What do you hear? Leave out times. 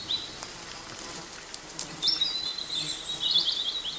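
Songbirds singing short, separate phrases and trills in woodland after rain.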